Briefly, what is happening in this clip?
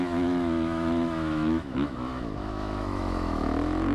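Honda CRF450RX dirt bike's single-cylinder four-stroke engine pulling at steady high revs under load up a sand dune.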